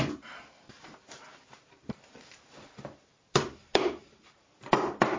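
Handmade wooden table being shifted, giving a series of sharp wooden knocks: a few faint ones early, then five louder ones in the second half.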